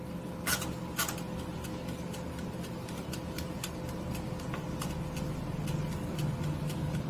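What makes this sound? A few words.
oven timer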